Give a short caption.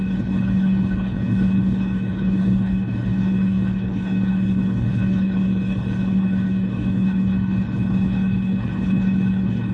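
Fokker 70 cabin noise from a seat beside the rear-mounted Rolls-Royce Tay turbofans during the climb.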